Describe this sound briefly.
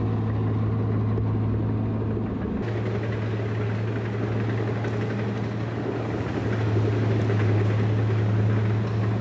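Cat D5 bulldozer's diesel engine running steadily with a low drone.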